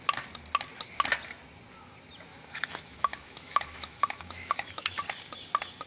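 Light, sharp metallic clicks at about two a second from a bicycle's rear wheel as its tyre is worked on at the valve and checked for pressure.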